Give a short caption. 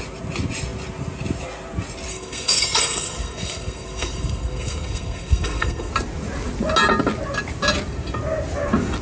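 Steel crawler track parts clinking and knocking as the track chain and heavy steel track shoes are handled and fitted together. There are scattered metal-on-metal strikes.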